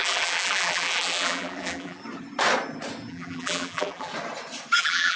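Hammer taps and handling noise on a sheet of galvanized steel as it is shaped into tricycle floor panelling, with a few sharp knocks. A rooster crows.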